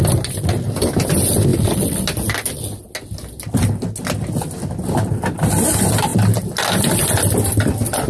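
Flexible metal shower hoses and handheld shower heads being lifted and handled out of a cardboard box, rattling, clicking and knocking together in irregular bursts.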